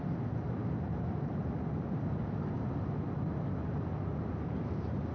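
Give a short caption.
Steady low rumble of the container ship's and the tugs' diesel engines across the water.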